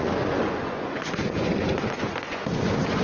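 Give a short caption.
Aerial fireworks display: shells bursting in a dense, unbroken barrage of bangs and crackling.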